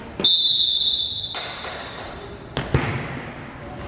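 Referee's whistle sounding the serve: one steady, high blast about a second long. About two seconds later comes one sharp slap of a hand striking the volleyball on the serve.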